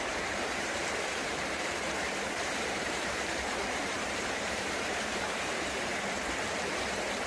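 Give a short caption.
Shallow mountain stream rushing and splashing over rocks, a steady flowing-water sound.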